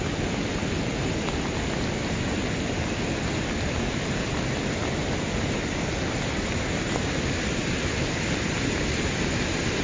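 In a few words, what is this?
rushing water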